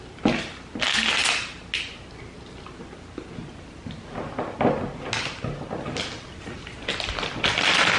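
Plastic candy bag crinkling as it is handled, in irregular bursts, the loudest about seven and a half seconds in.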